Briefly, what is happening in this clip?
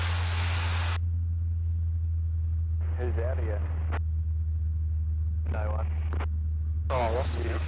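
The Robin 2160's engine drones steadily and low in the cockpit.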